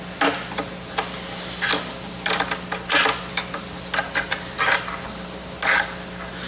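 Bolt being tightened with an Allen wrench while a wrench holds the nut beneath: light metal clicks and taps of the tools on the bolt and bracket, coming irregularly throughout.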